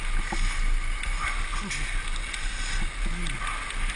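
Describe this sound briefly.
Wind buffeting the microphone on a moving bicycle, with the tyres rolling on tarmac and a few sharp rattles and clicks from bumps in the road.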